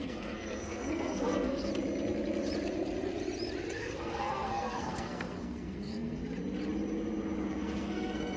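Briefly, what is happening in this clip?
RC crawler's electric motor and gearbox whining under throttle.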